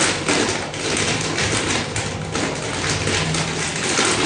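A grocery packet rustling and crinkling as it is handled, in a string of irregular soft crackles.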